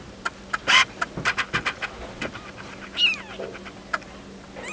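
Newborn F2 Bengal kitten mewing twice: a high cry that falls in pitch about three seconds in, and a short arched mew near the end. Before them, a quick run of clicks and scratchy rustles from the kittens being handled on a towel.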